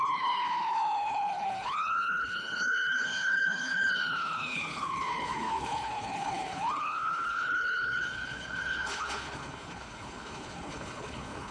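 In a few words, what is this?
fire engine siren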